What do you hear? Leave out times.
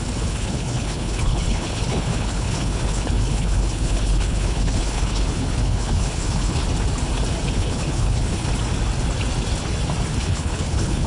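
Steady light rain falling, with fine patter of drops.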